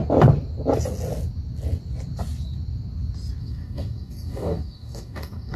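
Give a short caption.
A broom swept along a slatted porch ceiling to clear cobwebs: scattered knocks and scrapes of the bristles and wooden handle against the slats.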